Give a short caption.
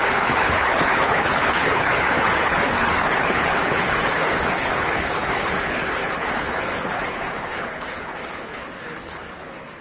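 Audience applauding right after the final chord of a Baroque concerto, starting suddenly, holding steady.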